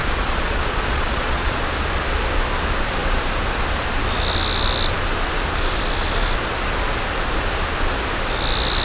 느랏재 계곡 5월 Neuratjae Valley midnight (late May)
강원도, 대한민국, 24 May, 23:30